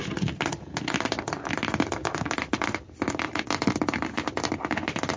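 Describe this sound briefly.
Backs of fingernails scratching and tapping quickly on an object, a dense run of small crackly clicks.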